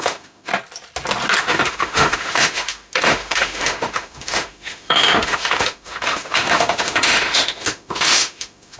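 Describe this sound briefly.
A stiff plastic blister pack being cut with scissors and pulled apart by hand: irregular snips, crackles and sharp clicks, with small wooden parts knocking on a desk.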